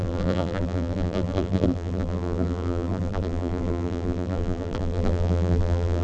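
Model steam locomotive 232 U 1 running slowly along the track: a steady electric motor hum with scattered small clicks of the wheels on the rails. The noise gets louder about four and a half seconds in and stops abruptly near the end.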